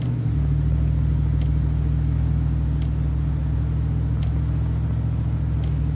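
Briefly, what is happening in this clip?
Engine and road noise of a moving vehicle heard from inside its cab on a wet road.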